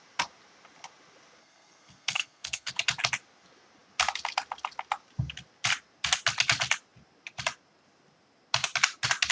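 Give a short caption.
Typing on a computer keyboard: a few scattered single clicks.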